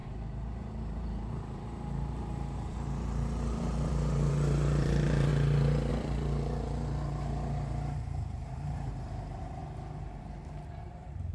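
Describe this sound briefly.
A motor vehicle passing close by.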